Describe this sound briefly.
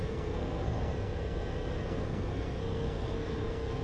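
Honda CB750 Hornet's parallel-twin engine running at a steady cruise under wind rush on a rider-worn microphone.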